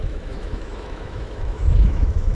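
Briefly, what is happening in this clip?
Wind rumbling on the microphone of a camera riding on a moving bicycle, with tyres running on asphalt.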